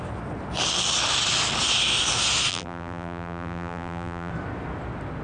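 A loud hissing rush of noise in two pushes of about a second each, starting sharply about half a second in and cutting off suddenly a second later.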